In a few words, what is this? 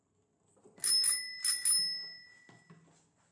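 bell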